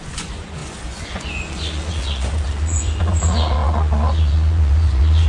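Hens clucking with a few short calls, over a low steady rumble that grows louder from about one and a half seconds in.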